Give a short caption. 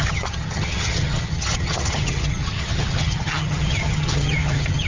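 Footsteps on dry crop stubble, short irregular crunches and clicks, over a steady low rumble.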